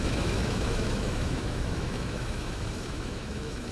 Sur les escaliers de la place Pradel démarrage du jet d'eau de la fontaine sculpture. Les passants.